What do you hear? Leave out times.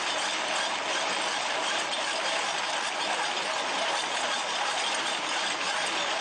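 Hydraulic breaker on an excavator boom hammering rapidly and without pause into a brick wall, the chisel's blows and crumbling brick making a dense, steady clatter.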